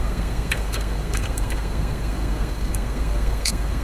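Computer keyboard keys typed in short, scattered runs about a second in, then a single sharper click near the end.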